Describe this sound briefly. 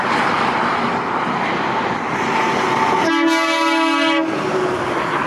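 Heavy lorries driving past on a motorway: steady engine and tyre noise from passing traffic.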